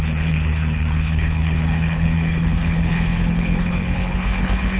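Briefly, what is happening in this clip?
Honda VTR1000 SP1's 90-degree V-twin engine heard from the bike at track speed, with wind rush.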